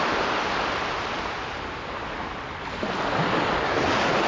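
Sea surf washing on the shore: a soft, even hiss that eases off in the middle and swells again near the end.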